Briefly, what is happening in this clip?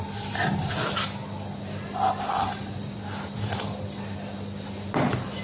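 Kitchen knife scoring slits into a whole raw fish on a wooden cutting board: soft slicing, scraping and tapping sounds.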